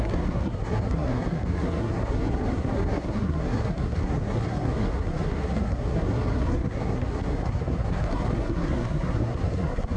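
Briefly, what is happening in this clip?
Phoenix bass boat running across open water: a loud, steady rush of outboard motor and wind buffeting the microphone, unchanging throughout.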